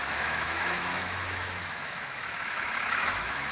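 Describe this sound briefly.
First-generation Dodge Cummins 5.9-litre inline-six turbo diesel running at raised revs of about 1,500 rpm. Its pitch shifts up and down a little.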